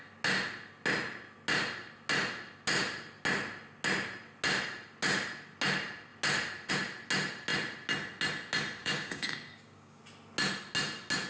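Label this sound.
hammer on anvil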